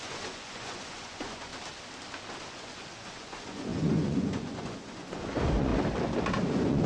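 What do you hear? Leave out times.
Steady rain.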